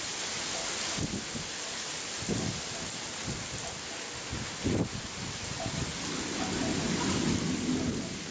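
Heavy monsoon rain pouring steadily, with short low rumbles of thunder a few times and a longer roll of thunder about six and a half seconds in; the sound fades away at the end.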